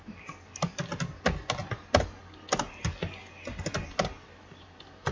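Typing on a computer keyboard: an uneven run of keystrokes lasting about five seconds as text is entered, stopping just before the end. It opens with two sharper clicks.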